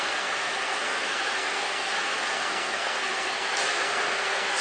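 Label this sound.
machine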